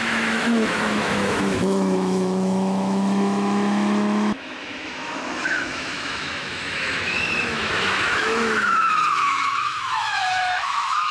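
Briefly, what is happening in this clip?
Race car engine running hard at high revs.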